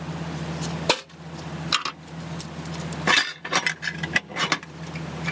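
Clinks and knocks of a steel frame piece and hand tools being picked up and set down on a metal workbench, a handful of sharp separate strikes, over a steady low hum.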